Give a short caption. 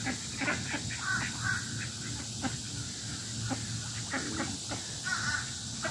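Scattered faint, short calls from a flock of ducks and Canada geese.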